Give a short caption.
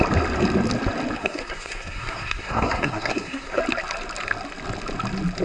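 Muffled sloshing and gurgling of moving water, heard through a camera held underwater. The sound swells and fades irregularly, with a few small clicks.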